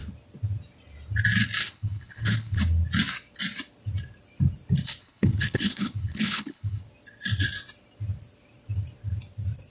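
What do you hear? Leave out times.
Grapefruit spoon scraping the seeds and stringy pulp out of a halved acorn squash, in many short, irregular scrapes.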